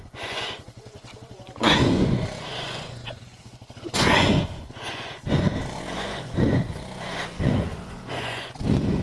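Single-cylinder dual-sport dirt bike engine idling, then revved in a series of short throttle bursts about once a second as the bike is worked free from deep grass on a slope.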